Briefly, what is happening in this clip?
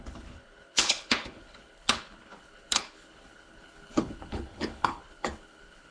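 A cordless DeWalt power driver run in short bursts, backing out fasteners to take apart the Pionjar breaker's housing. Between the bursts come single sharp clicks and clinks of tools and parts set down on a metal workbench.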